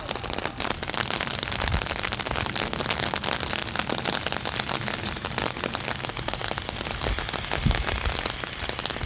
Soundscapes > Nature
RAINClth-CU On Umbrella Nicholas Judy TDC
Raining under an umbrella.
rain, under, umbrella